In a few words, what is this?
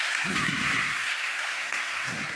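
applause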